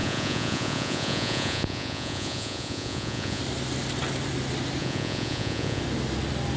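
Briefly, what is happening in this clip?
Street traffic at a bus stop: a red double-decker bus's engine runs steadily as the bus pulls away, under wind noise on the microphone.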